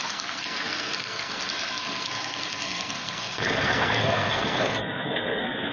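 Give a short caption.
Model electric locomotive, a replica of an FS E 431 three-phase engine, running along the layout track: a steady running noise with a thin steady whine.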